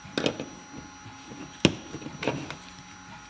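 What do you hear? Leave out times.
A Scrib3D P1 3D printing pen being taken apart by hand with a small screwdriver.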